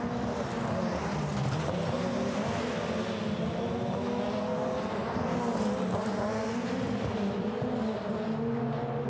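Several RX2 rallycross cars racing together, their engines revving up and falling back through gear changes with overlapping pitches.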